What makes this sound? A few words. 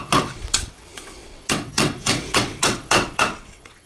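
hammer on anvil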